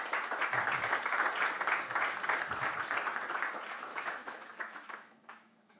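Audience applauding, thinning out and dying away about five seconds in.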